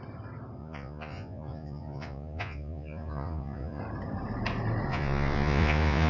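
Road traffic noise with a low hum, growing louder toward the end as a vehicle comes closer. A few light clicks from bamboo sate skewers being handled come in the first half.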